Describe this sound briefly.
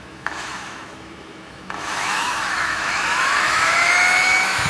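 Electric drill press spinning up with a rising whine and its bit cutting into a steel M8 bolt clamped in a vise.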